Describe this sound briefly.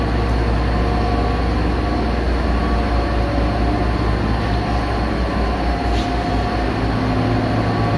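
Steady low machine hum, even throughout, with a few faint steady whining tones above it.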